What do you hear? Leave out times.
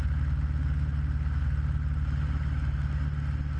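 Aeronca light aircraft's piston engine and propeller running steadily at takeoff and climb power as the ski-plane lifts off a snowy field, a loud, even drone with a strong low hum.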